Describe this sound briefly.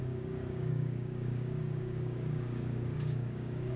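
Polaris RZR side-by-side's engine running steadily under way, heard from inside the cab, its pitch rising and falling a little with the throttle.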